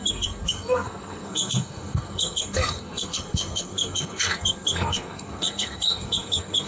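Budgerigars chirping faintly: many short, high chirps, several a second, coming in clusters with brief gaps.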